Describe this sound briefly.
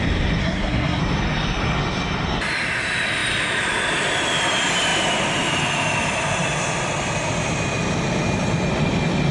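Fighter jet engines running at taxi power: a steady roar under a high turbine whine that slides slowly up and down in pitch. The sound changes abruptly several times as the shots change.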